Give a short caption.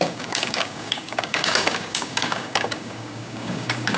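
Crumpled packing paper and cardboard crackling and clicking in irregular bursts as a cat shifts about inside a cardboard box, with quiet gaps between.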